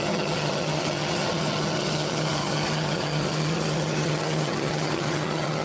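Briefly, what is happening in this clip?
Large John Deere tractor's diesel engine running steadily under load as it pulls a multi-furrow reversible plough.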